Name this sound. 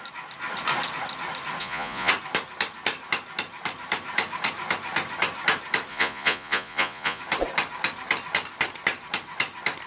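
power hammer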